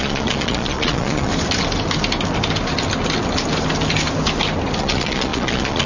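Dense, rapid clicking and crackling with a faint low hum underneath, even in level throughout.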